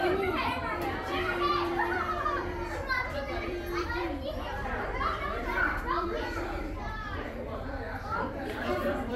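Crowd chatter of many overlapping voices, with children talking and calling out over one another, echoing in a large enclosed space.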